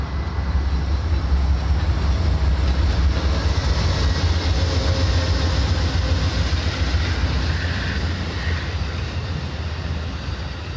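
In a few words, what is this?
passenger train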